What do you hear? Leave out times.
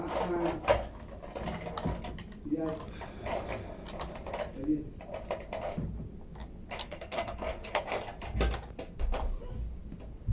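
Plastic toy cars and toy parts clicking and clattering as a small child handles them, an irregular series of light clicks, with the child's short murmurs in between.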